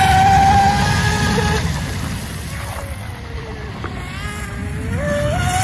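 Electric motor whine of a radio-controlled sponson racing boat running on the water. The whine holds steady at first, fades and drops in pitch in the middle as the boat eases off through a turn, then climbs again in steps near the end as the throttle opens up.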